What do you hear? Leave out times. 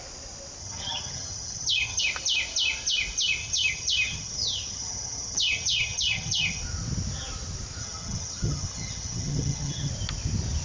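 A bird calling in bursts of rapid, sharp notes, about five to eight to a burst.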